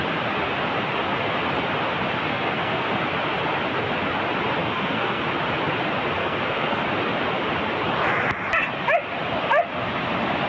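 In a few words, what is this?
dog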